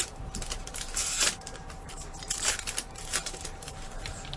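Packaging being handled at a card-breaking table: a few short bursts of crinkling and tearing with light clicks in between, over a faint steady tone.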